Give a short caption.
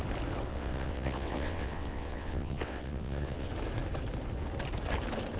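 Mountain bike riding down a trail: wind buffeting the microphone and tyres rolling over the trail surface, with scattered knocks and rattles from the bike over bumps.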